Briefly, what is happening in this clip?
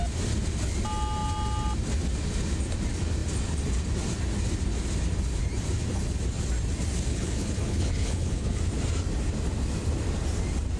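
Mixed freight train's cars rolling past at track side: a steady low rumble with wheels clicking over the rail.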